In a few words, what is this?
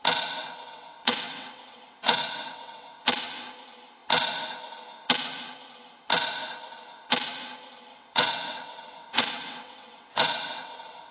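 clock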